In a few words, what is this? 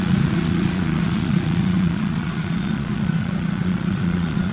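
traffic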